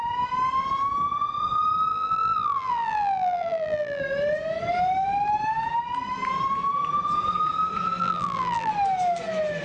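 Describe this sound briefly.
Emergency-vehicle siren in a slow wail.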